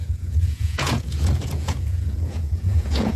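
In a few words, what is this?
knocks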